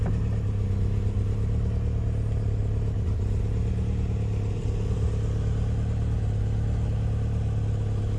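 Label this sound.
car engine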